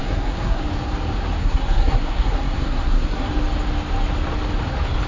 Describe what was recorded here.
mechanisches laufband für fussgänger auf stadtbrücke, morgens, soundmap nrw, - social ambiences, topographic field recordings